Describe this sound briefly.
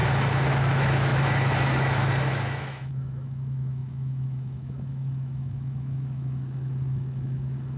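A New Holland combine harvester running as it cuts wheat: a steady low engine drone under the rushing of the threshing machinery.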